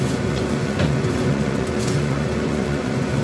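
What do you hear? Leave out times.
Fried rice being stirred in a nonstick wok: a spatula scrapes and knocks against the pan now and then over a steady fan hum and hiss.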